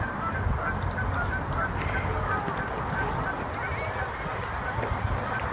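Canada geese calling: a steady run of short, soft calls, about three or four a second.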